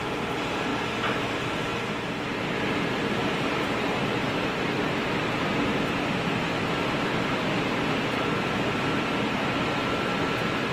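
Steady drone of a moored training ship's engines and onboard machinery running, with a faint steady high tone through it.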